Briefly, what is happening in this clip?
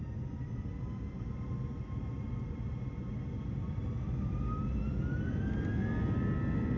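Airbus A321's IAE V2500 turbofan engines spooling up to takeoff thrust, heard from inside the cabin.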